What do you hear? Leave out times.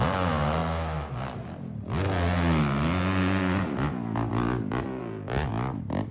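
Dirt bike engines revving hard on a hillclimb, the pitch sweeping up and down again and again under the throttle.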